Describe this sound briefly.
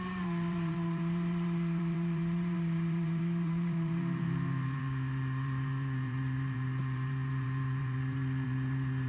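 Electric motor and propeller of a Skywalker FPV model airplane, heard from the onboard camera: a steady whine that drops in pitch in a couple of steps as the throttle is eased back. Later the pitch swoops down and back up several times as the throttle is cut and reapplied.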